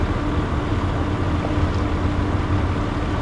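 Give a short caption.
A motor running steadily, a constant engine hum with a few faint clicks over it.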